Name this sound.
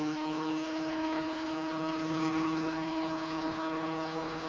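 fire pump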